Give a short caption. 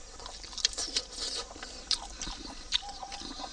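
A person chewing a mouthful of pork ribs and rice with wet lip-smacking, a run of quick irregular clicks.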